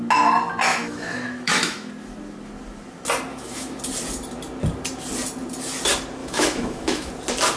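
A few clinks of dishes set down on a stone counter, then a kitchen knife knocking irregularly on a wooden cutting board as a radish is trimmed and green onions are chopped, the strokes coming closer together near the end.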